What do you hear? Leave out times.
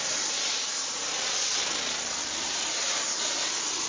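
Pressure washer spraying water onto a plastic tarp.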